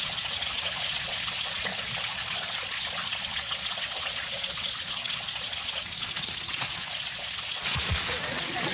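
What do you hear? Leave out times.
Water from a leaking roof trickling and dripping steadily.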